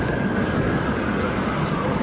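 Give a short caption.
Emergency vehicle siren on a slow wail.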